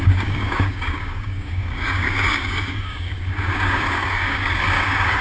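Skis sliding over packed snow: a rushing hiss that swells and fades with the turns, over a low wind rumble on the camera. A short knock about a third of a second in.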